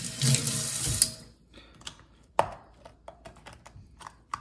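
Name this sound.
oyster knife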